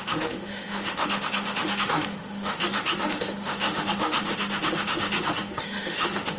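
A thin metal coin rubbed quickly back and forth on a leather strop charged with GOI polishing paste, a scratchy rubbing in runs of rapid strokes broken by short pauses.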